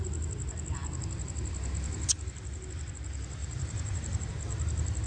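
Low, steady rumble of a distant, approaching Hitachi diesel-electric locomotive, with a high, evenly pulsing trill over it and a single sharp click a little past two seconds in.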